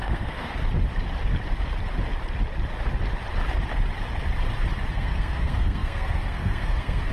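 Water rushing and hissing along the hull of a Beneteau Oceanis 34 sailing at speed, under a heavy, gusty rumble of wind buffeting the microphone.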